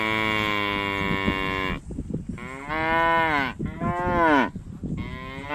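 Cattle mooing: four loud moos, the first held at a level pitch for about two and a half seconds, the next three shorter and each dropping in pitch at the end.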